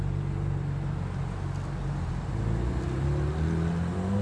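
Car engines running as vehicles pull away slowly; about three seconds in, an Audi R8 GT Spyder's V10 begins to rev, its pitch rising steadily toward the end.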